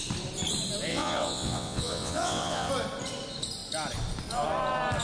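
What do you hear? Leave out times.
Indoor basketball game in a large echoing gym: a basketball bouncing on the hardwood court in repeated thuds, sneakers squeaking, and players' voices calling out across the hall.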